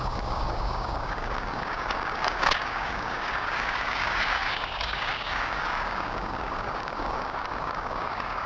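A motorboat under way: a steady rush of wind and water, with a few short crackles near two and a half seconds in.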